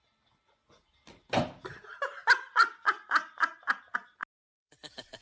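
A person laughing loudly in a quick run of ha-ha bursts, about three or four a second. It starts about a second in and lasts about three seconds.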